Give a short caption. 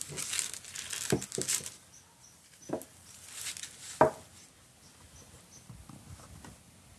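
Food-prep handling at a wooden table: plastic crinkling and rustling.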